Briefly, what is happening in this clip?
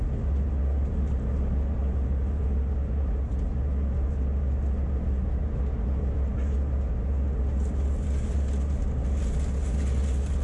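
Steady low rumble inside an Airbus A380 cabin as the airliner taxis with its engines at idle.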